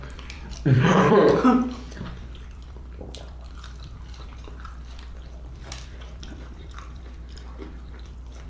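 People chewing food, a sparse run of soft mouth clicks. A short burst of voice about half a second in.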